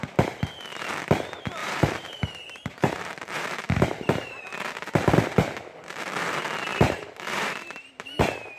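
Consumer aerial fireworks going off in rapid succession: a string of sharp bangs from bursting shells, with crackling and short high whistles between them.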